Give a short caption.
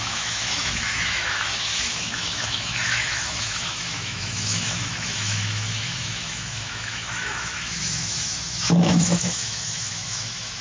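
Chicken fingers deep-frying in hot oil in a large iron kadai: a steady bubbling sizzle.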